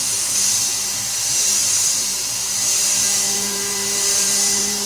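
CNC router spindle at 12,000 RPM running a 4 mm end mill down a 3-degree helical spiral into cast aluminium plate, with the mist coolant's air blast hissing over it. A steady hum and hiss, the cutting noise swelling and easing slowly as the tool circles the hole.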